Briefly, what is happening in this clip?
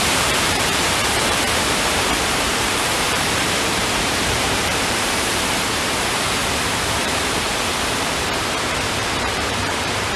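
Large indoor waterfall pouring steadily, a constant rushing that slowly grows fainter.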